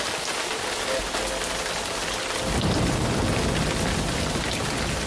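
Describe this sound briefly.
Steady rain falling on a hard surface, with scattered drop splashes.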